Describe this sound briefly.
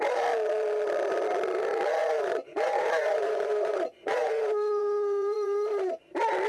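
A dog howling. Faint whines come first.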